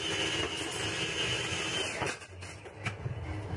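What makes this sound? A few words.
food processor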